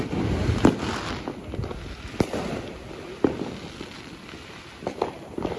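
Fireworks going off: a string of sharp bangs and pops at irregular intervals over a steady background din. After a quieter stretch, several smaller pops come close together near the end.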